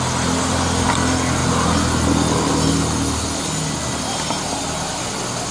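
Low, steady engine hum, as of a distant motor vehicle, fading out about halfway through, with a couple of faint clicks.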